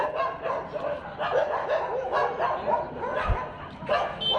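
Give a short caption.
Dogs barking and yipping over and over, short calls following one another without a break.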